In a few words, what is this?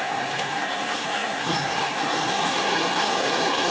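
metal lathe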